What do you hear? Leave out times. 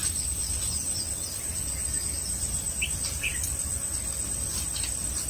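Riverside ambience: a steady low rumble of wind on the microphone under a continuous high-pitched insect drone.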